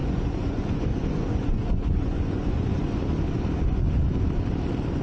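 Mondial RX3i Evo motorcycle's 250 cc single-cylinder engine running steadily at a road cruise of about 50 km/h, heard from the rider's position, mixed with steady wind and road noise.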